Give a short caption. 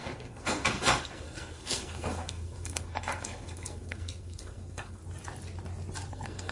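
Two puppies eating dry kibble from a stainless steel bowl and a ceramic bowl: chewing and crunching, with the bowls clinking and knocking now and then.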